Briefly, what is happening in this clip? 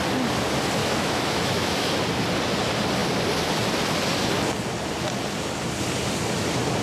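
Steady rush of wind on the microphone mixed with choppy water washing, with a low, steady drone underneath.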